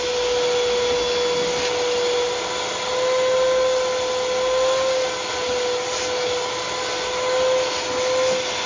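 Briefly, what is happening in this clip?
Shop vacuum running steadily with a high whine and rushing air as its hose sucks dirt and debris out of the van's floor compartment.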